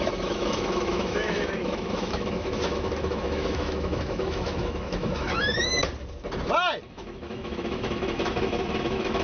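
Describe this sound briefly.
Drift car engine running loud inside the cabin.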